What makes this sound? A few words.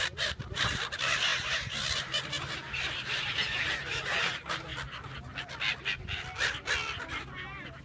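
gull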